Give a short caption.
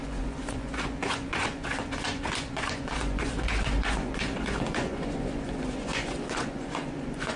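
A deck of tarot cards being shuffled by hand: a quick run of soft card clicks and slaps.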